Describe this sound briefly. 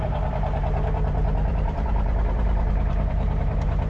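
Fishing boat's engine running steadily while under way, a constant low drone with an even hum that does not change.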